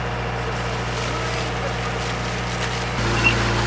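An engine running steadily at constant speed; about three seconds in its note shifts and it gets slightly louder.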